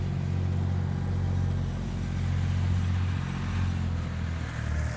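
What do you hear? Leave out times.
Farm tractor's diesel engine running steadily while its trolley tips a load of soil.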